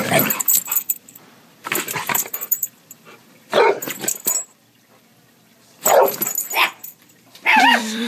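Golden retriever barking in short separate bursts, the two loudest about four and six seconds in, then a wavering whine near the end: it is warning off a new puppy.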